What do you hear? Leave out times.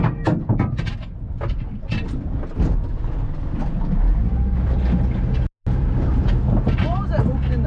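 Wind and a boat's motor running at sea, with occasional shouted voices.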